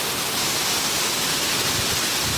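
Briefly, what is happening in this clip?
Rushing water of a small mountain stream cascading over rocks: a steady, loud hiss.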